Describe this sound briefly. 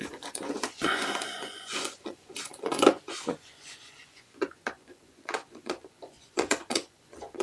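Hand screwdriver driving screws into the plastic back cover of an all-in-one PC, with irregular clicks, ticks and short scratching rasps as the screwdriver and case are handled.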